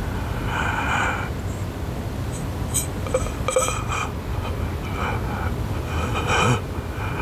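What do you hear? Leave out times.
A man's faint sobbing breaths and gasps, in several short bursts.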